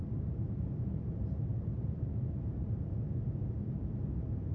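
Airliner cabin noise in flight: a steady, even low rumble of engines and airflow heard from inside the cabin.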